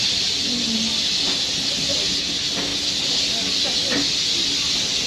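Steam locomotive hissing steadily, with faint voices beneath.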